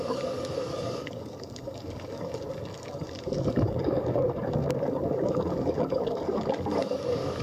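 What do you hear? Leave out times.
Underwater sound of a scuba diver breathing.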